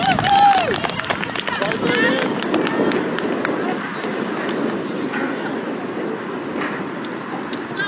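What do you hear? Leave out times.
Several women's voices cheering and shouting together as a goal is scored.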